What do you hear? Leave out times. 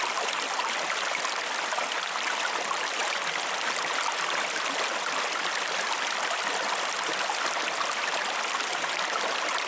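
Creek water flowing steadily over rocks, a constant babbling rush flecked with small splashes.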